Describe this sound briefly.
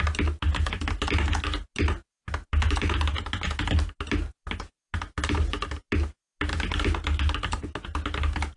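Fast typing on an Epomaker GK87 mechanical keyboard fitted with hand-lubed Gateron Yellow linear switches: dense runs of keystroke clacks, broken by brief pauses.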